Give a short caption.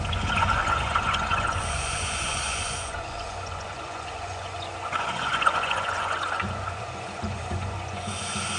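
Scuba diver breathing through a regulator underwater.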